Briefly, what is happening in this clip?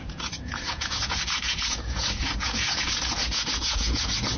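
Sandpaper rubbed back and forth by hand over surface rust on a Suzuki Swift's steel wheel, taking it back to bare metal.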